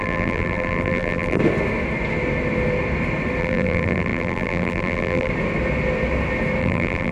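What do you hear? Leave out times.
Passenger train running, heard from inside the carriage: a steady rumble of wheels and running gear, with several held tones that drift slowly in pitch. A few sharp knocks or rattles come through now and then.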